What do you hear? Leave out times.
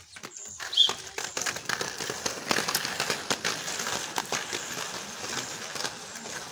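Inline skate wheels rolling on an asphalt road, a continuous rough rolling noise with small ticks and scrapes.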